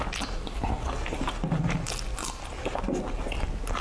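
Close-up eating sounds of a person biting into and chewing a soft boiled dumpling: irregular mouth clicks and smacks.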